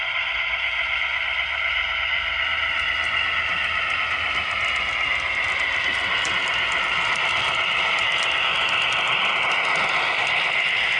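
Model train of diesel locomotives and freight cars running along the track, with a steady running noise and light clicking. It gets louder over the last few seconds as the train comes close and passes.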